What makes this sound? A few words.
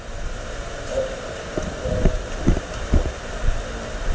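footsteps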